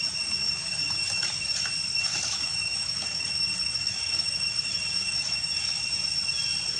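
Outdoor ambience: a steady high-pitched whine over a low rumble of noise, with a few faint rustles between about one and two and a half seconds in.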